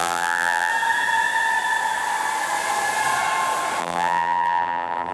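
A stage-effects jet machine firing, a loud hiss that starts suddenly and cuts off about four and a half seconds in. Over it a steady high tone rises twice and holds.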